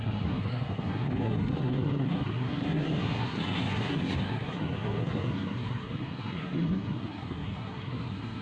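Street traffic: a motorcycle tricycle with a covered sidecar cab passes close by, its small engine running, over a steady traffic rumble. It is loudest around the middle.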